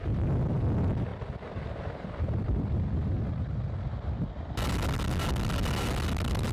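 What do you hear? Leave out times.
CH-53E Super Stallion's three turboshaft engines and seven-blade rotor as the helicopter flies past, a low rumble broken up by wind buffeting the microphone.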